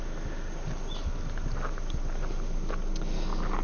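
Footsteps crunching on gravel, over a steady high insect drone. A single sharp click near the end comes from the hatch release of the Honda Accord wagon's tailgate being pulled.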